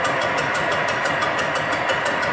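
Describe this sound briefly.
Metal lathe turning an interrupted cut on a cast electric motor bearing housing.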